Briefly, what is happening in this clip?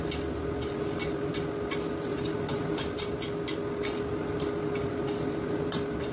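Shrimp sizzling in a stainless steel wok while a metal spatula stirs them, clinking and scraping against the pan at irregular intervals. A steady hum runs underneath.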